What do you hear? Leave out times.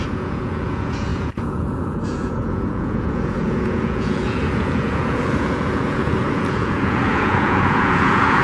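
A road vehicle passing by.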